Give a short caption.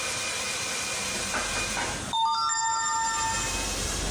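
Cordless drill/driver working on a stripped steel bicycle frame, with clinks and knocks of metal parts over a steady hiss.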